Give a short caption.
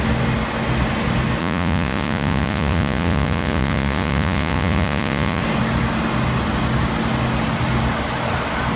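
Fire engine's diesel engine running steadily, driving its pump to feed the charged hose lines. A constant low drone with a few held low tones over a wash of noise, unchanging throughout.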